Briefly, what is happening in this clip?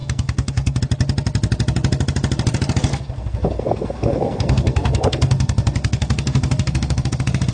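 Single-cylinder Royal Enfield motorcycle engine running while ridden, with a rapid thumping beat. The engine note rises and falls several times as the throttle is opened and eased.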